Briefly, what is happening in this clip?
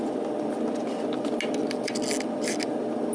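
Scattered metallic clicks and clinks of a socket wrench on a long extension working the intake manifold bolts.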